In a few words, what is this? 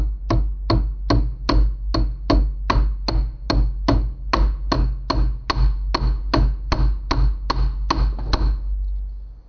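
hammer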